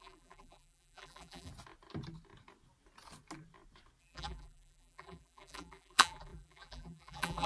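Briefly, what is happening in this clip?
Screwdriver and ribbed rubber belt clicking and scraping against a metal pulley as the tight belt is pried on, in short irregular clicks and rasps.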